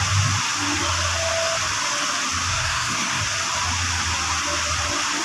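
Steady rushing of water at a water-park pool, an even hiss with a low rumble that comes and goes.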